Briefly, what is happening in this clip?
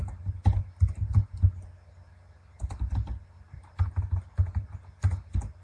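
Typing on a computer keyboard: uneven runs of keystrokes separated by short pauses.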